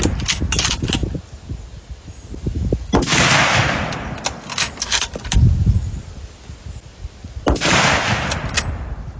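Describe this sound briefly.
Three shots from a .270 Winchester bolt-action rifle, a Winchester Model 70 Featherweight with a 22-inch barrel.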